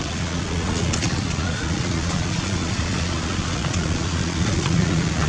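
Steady outdoor background noise, an even rushing hiss with a few faint, scattered crackles.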